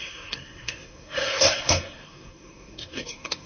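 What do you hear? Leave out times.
Slotted metal spatula scraping the bottom of a wok, three rasping strokes.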